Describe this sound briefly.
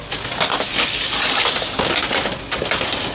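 A hand rustling, scraping and tapping against a cardboard box: two irregular bursts of scratches and clicks, the first longer and louder, over a faint steady low hum.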